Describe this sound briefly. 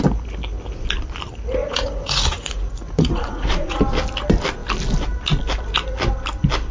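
Close-miked eating by hand: steady chewing and wet lip smacking, full of irregular sharp mouth clicks, as a person eats rice with dal, mashed vegetables and egg curry.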